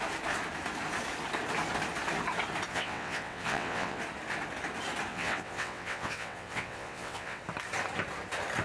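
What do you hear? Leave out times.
Lumps of charcoal clattering as they are handled and stacked, over a wood fire crackling, with a steady stream of small clicks and crackles. Birds call in the background.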